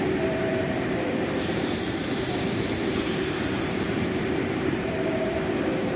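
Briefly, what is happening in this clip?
Bombardier R62A subway train standing at the platform with a steady hum and two long hisses of air.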